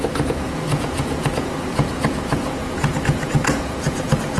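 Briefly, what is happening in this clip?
Continuous typing on a Varmilo VA87M tenkeyless mechanical keyboard with silent red linear switches.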